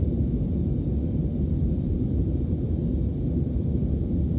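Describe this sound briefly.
Cabin noise of an Airbus A320neo in flight, heard from a window seat: a steady, deep rumble of the Pratt & Whitney geared turbofan engines and airflow, with a fainter hiss above it and no change in level throughout.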